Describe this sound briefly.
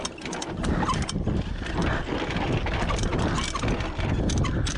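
Mountain bike ridden fast down a rough race trail. Wind rumbles on the microphone, the tyres run over dirt, and the bike rattles with many sharp clacks throughout.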